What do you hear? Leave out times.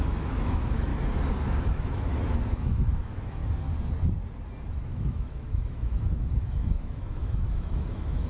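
A vehicle passing.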